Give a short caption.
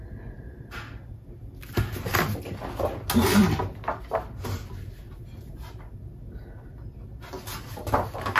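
Paper and cardstock being handled on a cutting mat: sliding and rustling with light taps, in scattered bursts.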